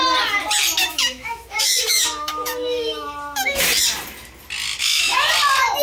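Parrots squawking several times in shrill bursts, with speech-like chattering babble between the calls.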